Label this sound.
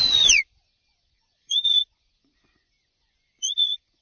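whistle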